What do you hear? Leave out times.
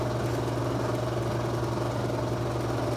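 Hydrovac analyzer brake-booster test machine running steadily with a low motor hum while it holds a brake booster under vacuum and hydraulic pressure.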